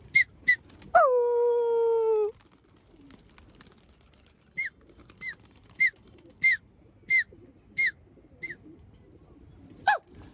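Pigeon keeper whistling to put his flock up: a quick run of short, high whistles, then a long call that drops in pitch and holds about a second in. A slower run of short whistles follows, about one and a half a second, and a single falling whistle near the end.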